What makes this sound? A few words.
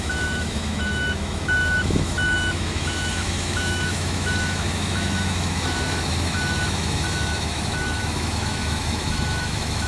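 reversing alarm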